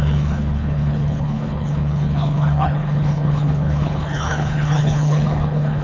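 A loud, steady low drone, with faint distant shouts over it about halfway through and again near the end.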